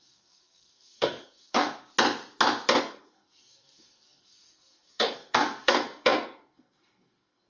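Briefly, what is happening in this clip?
Steel wood chisel cutting a recess into a wooden door jamb for a lockset's strike plate.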